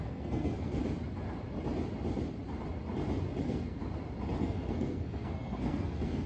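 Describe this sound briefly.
Freight train of container wagons running through a station.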